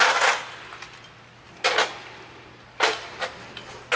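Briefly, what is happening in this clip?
Pistons with connecting rods from a BMW X3 engine being set down one at a time on an aluminium tray.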